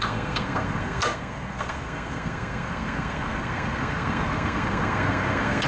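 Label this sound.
brake parts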